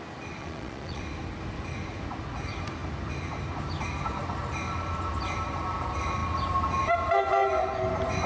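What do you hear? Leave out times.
Shore Line East push-pull diesel passenger train arriving at a station, cab car first.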